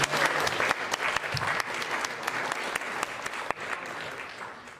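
Audience applauding, a dense patter of clapping that fades out toward the end.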